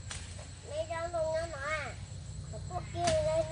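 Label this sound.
child voice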